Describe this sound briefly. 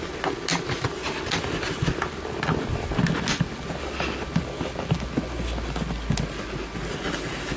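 Screwdriver backing screws out of the exit sign's housing: scattered small clicks and scrapes at irregular intervals.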